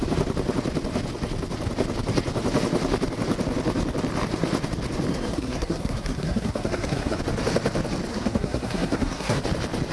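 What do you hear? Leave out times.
Helicopter hovering overhead, its rotor beating steadily in a rapid, even pulse.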